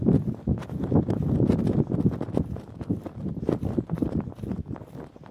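Garden rake scraping and dragging through mowed grass stubble and loose dirt in repeated strokes, a scratchy rustle with clicks of the tines, about two strokes a second, thinning out toward the end. The ground is being raked bare for seeding.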